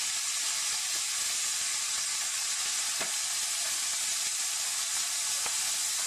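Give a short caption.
Sliced chicken, ginger and garlic sizzling steadily in oil in a cast-iron skillet, stirred now and then with a wooden spoon.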